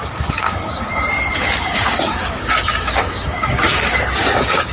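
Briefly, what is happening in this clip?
Footsteps and rustling through dry grass, leaves and twigs while pushing through undergrowth, heard as irregular short crackles and snaps.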